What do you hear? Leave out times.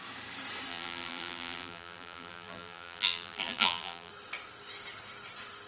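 Light tomato sauce with olive oil heating in a saucepan over a gas burner, hissing and sizzling.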